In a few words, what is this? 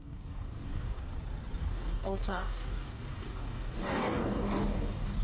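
car door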